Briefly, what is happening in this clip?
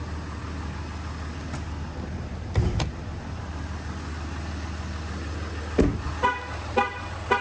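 Steady low hum.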